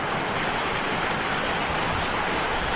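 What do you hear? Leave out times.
Steady rush of a mountain stream running close by, with a few short sharp clicks over it.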